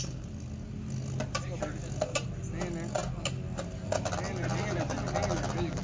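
Two Metal Fight Beyblade tops, Flame Kerbecs 230MB and Rock Kerbecs D:D, spinning on a plastic stadium floor: a steady whir, broken by many sharp clicks as the metal tops strike each other and the stadium wall.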